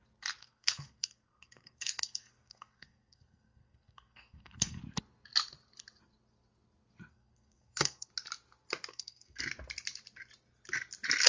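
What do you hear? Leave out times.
Plastic wrapping crinkling and a plastic surprise egg clicking as small fingers pick and pry at it to get it open: short, irregular crackles and clicks with a couple of brief pauses.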